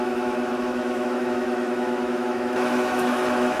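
IBM/Lenovo System x3650 M4 rack server running, its cooling fans giving a steady hum with a few held tones.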